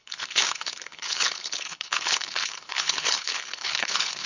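Plastic packaging crinkling irregularly as hands squeeze and turn a bundle of small plastic bags of diamond-painting drills, with several louder rustling swells.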